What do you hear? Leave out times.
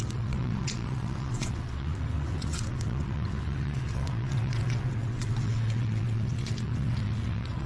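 A steady low mechanical hum, with scattered light clicks of small metal washers and a nut being handled and fitted by hand.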